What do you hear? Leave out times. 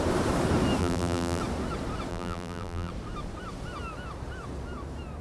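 Sea wash and wind fading out.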